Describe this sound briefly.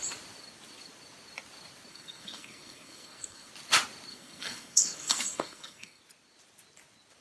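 Natural outdoor ambience.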